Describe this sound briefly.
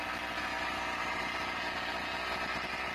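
Rovan 71cc two-stroke petrol engine of a 1/5-scale Baja RC buggy idling steadily through its tuned expansion pipe.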